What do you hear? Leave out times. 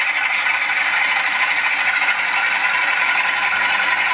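Class 47 diesel engine sound from a Zimo ZS47A sound decoder in a model locomotive, played through small bass-reflex speakers while the model runs: a steady, rattly engine note that sounds thin, with little bass.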